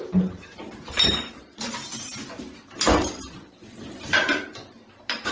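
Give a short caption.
A series of sudden clattering knocks and bangs.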